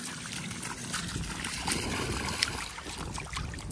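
Shallow river water trickling and splashing, with a steady low rumble of wind on the microphone.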